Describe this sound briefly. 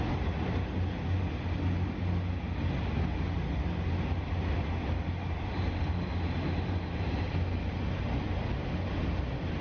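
Cabin running noise of a JR Shikoku KiHa 40 diesel railcar: a steady low diesel engine drone mixed with the rumble and clatter of the wheels on the rails.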